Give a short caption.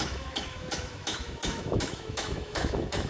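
Hammer striking the top of a wooden pergola post and beam, a couple of blows.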